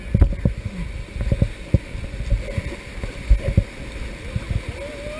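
Whitewater rapids rushing and churning around an inflatable raft, with irregular low thumps and knocks as the raft and paddles work through the water; one sharp knock comes under half a second in.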